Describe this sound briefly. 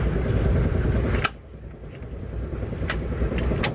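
Sleeper-class railway coach in motion, heard from inside: a steady low rumble of the running train with scattered sharp clicks and knocks.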